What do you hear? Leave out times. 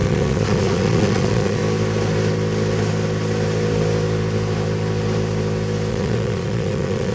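Heavy-duty plastic film crusher running under load as PE/PP film is fed in and wet-crushed: a loud, steady drone with grinding, churning noise.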